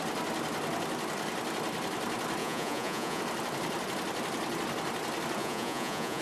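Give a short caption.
Multi-head computerized Jintel embroidery machine running, its many needle heads stitching at once in a steady, rapid mechanical clatter.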